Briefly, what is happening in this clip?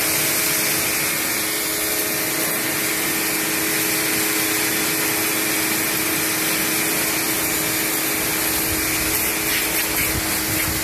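Fujihama pressure washer running: its motor and pump hum steadily under the hiss of the high-pressure water jet spraying onto bicycle wheels and frames.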